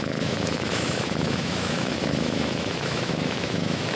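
A cat purring faintly: a low rumble that swells and fades in a steady rhythm.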